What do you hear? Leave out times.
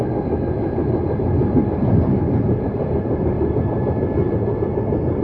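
A London Underground 1972 Stock train heard from inside the passenger car while running between stations: a steady rumble of wheels on track with a faint motor whine that rises slowly in pitch.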